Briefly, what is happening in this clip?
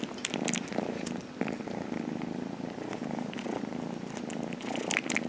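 Kitten purring steadily while suckling on a cloth drawstring, with loud smacking of its mouth as if drinking milk.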